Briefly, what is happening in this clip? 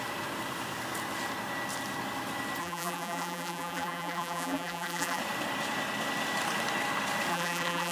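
Semi truck's diesel engine idling steadily, with a constant hum and a thin high whine.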